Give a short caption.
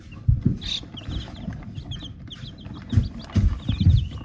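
A brooder of young chicks peeping, many short high cheeps overlapping. Several low thumps come through.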